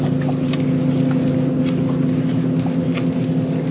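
A boat motor running with a steady, even hum, with a few faint ticks over it.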